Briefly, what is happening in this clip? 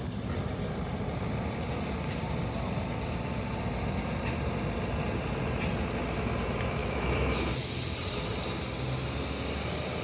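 Steam traction engine running with a steady low rumble.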